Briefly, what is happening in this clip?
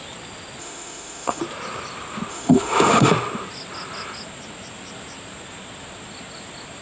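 Steady high chirring of crickets and insects.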